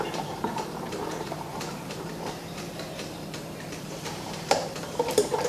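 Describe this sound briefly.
A spatula stirring melting chocolate and hot cream in a large aluminium pan, scraping with light ticks against the pan.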